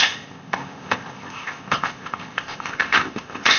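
Plastic clicks and taps of a CD being handled and pried off the hub of a clear plastic tray in a digipak case. The loudest are two sharp clicks near the end.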